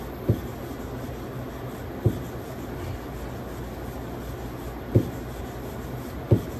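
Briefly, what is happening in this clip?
Wooden rolling pin rolling chapati dough on a wooden board.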